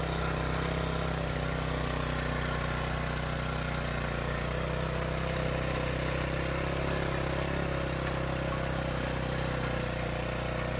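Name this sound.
tiller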